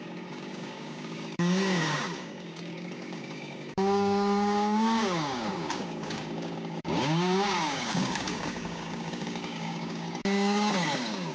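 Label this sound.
chainsaw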